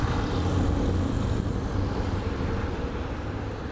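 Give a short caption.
Yamaha XTZ 250 Ténéré's single-cylinder engine running under way, mixed with wind rush over the camera's microphone.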